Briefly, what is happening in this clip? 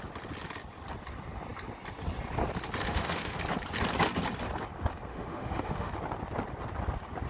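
Wind buffeting the microphone on a moving electric motorcycle, with road noise.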